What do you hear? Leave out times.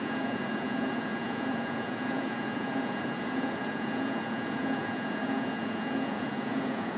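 A winery grape-sorting table carrying destemmed grapes runs steadily with a whirring machine noise.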